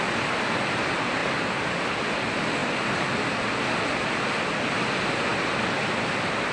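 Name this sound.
rain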